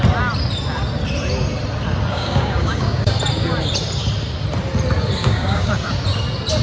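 Basketball dribbled and bouncing on a hardwood gym court during a game, a string of sharp knocks, with short high sneaker squeaks and spectators talking in the echoing hall.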